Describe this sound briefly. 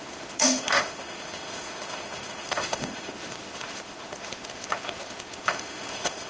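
Cream sauce simmering with a steady light sizzle in a stainless steel sauté pan, with a wooden spatula and metal tongs stirring and knocking against the pan. Scattered sharp clicks come through.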